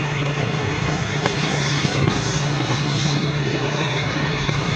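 Small quadcopter drone hovering, its propellers giving a steady hum.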